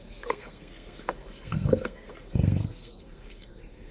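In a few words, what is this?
lion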